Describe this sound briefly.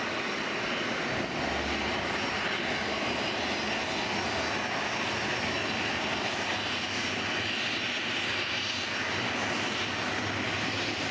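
Boeing 737-300's CFM56 turbofan engines running with a steady loud rush.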